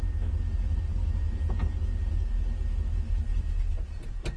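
1977 Chevrolet C-10 pickup's engine running with a heavy low rumble, then stumbling and dying about four seconds in as the truck is tried in gear on a freshly swapped torque converter, with a couple of sharp clicks near the end.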